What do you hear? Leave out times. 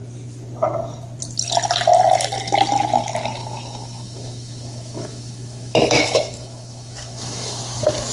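A can of Coca-Cola opened and poured into a glass tumbler: soda splashing and fizzing into the glass, with sharp clicks and clinks of can and glass on a granite countertop.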